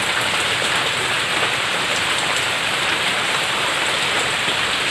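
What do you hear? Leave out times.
Steady heavy rain falling on a paved yard, its puddles and the surrounding foliage: an even hiss of rain with scattered drops standing out.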